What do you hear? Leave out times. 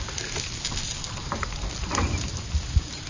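Khan kebab (chopped lamb liver and lungs wrapped in lamb stomach) and skewered meat sizzling in wire grill baskets over charcoal embers, with fat crackling in scattered pops.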